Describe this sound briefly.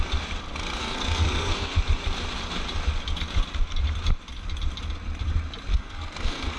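Off-road go-kart's small engine running at speed, driving through a torque converter, with wind buffeting the microphone in uneven gusts.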